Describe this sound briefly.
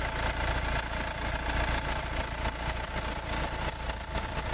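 Nissan Qashqai 1.5 dCi four-cylinder diesel engine running with diesel clatter, under a loud, steady, high-pitched squeal from the damaged alternator belt tensioner pulley.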